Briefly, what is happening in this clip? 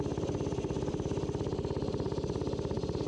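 Minibike engine running at a steady speed under load while riding, with little change in pitch.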